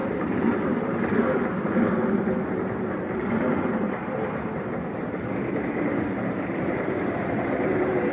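Go-kart engines running as karts circle the track, the engine note rising and falling.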